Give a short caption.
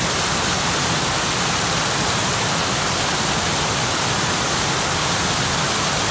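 Small stream waterfall, water pouring over the drop in a steady, unbroken rush with a bright hiss.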